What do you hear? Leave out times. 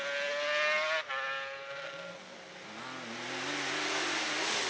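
High-revving racing motorcycle engines accelerating past, the note climbing and dropping again and again as they change gear, with a few sharp cracks.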